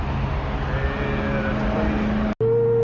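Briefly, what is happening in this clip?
A car driving at speed, heard from inside the cabin: a steady engine drone and road rumble.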